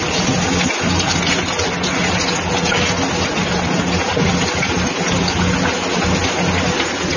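Pakoras deep-frying in hot oil in a karahi: a steady crackling sizzle, with a few light clicks of a slotted spoon in the pan. It cuts off suddenly near the end.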